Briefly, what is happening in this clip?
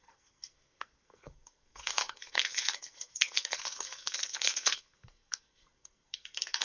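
Trading-card pack wrapper being torn open and crinkled by hand. A few light taps and clicks come first.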